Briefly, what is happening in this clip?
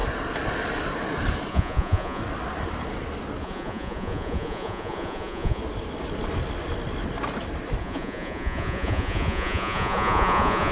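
Wind buffeting an action camera's microphone on a moving bicycle: a steady, uneven low rumble that swells and eases.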